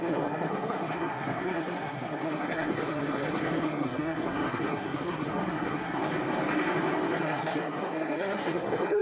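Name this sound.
model train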